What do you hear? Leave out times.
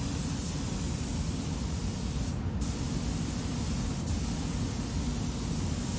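Gravity-feed air spray gun hissing as paint is sprayed in repeated passes.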